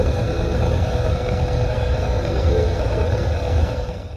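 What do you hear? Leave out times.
Fishing boat's engine running steadily at idle, a low rumble with a faint steady hum.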